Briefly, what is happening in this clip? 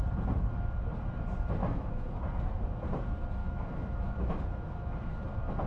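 Running sound aboard a JR East E129-series electric train car, KuMoHa E128-114, moving at a steady speed.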